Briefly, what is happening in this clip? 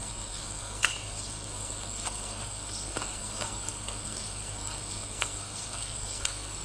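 Close-up eating sounds: wet chewing and lip smacks in scattered, irregular soft clicks.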